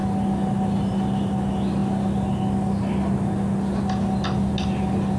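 Steady low background hum with a faint higher tone under it, and three light clicks about four seconds in as hands work the wiring and connector at the edge of a CRT TV cabinet.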